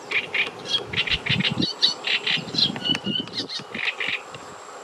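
Mute swan cygnets peeping: a rapid string of short, high calls that stops about four and a half seconds in.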